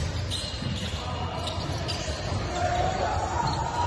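Basketball game on a hardwood gym court: the ball bouncing, a brief high sneaker squeak about half a second in, and players' voices, all echoing in a large hall.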